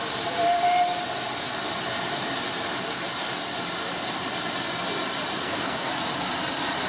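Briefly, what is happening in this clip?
Steam hissing steadily from standing rebuilt Bulleid West Country class Pacific No. 34027 'Taw Valley'.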